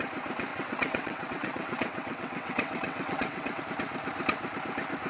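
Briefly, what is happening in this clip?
Horizontal single-cylinder diesel engine of a công nông farm vehicle running steadily, with a rapid, even train of firing pulses.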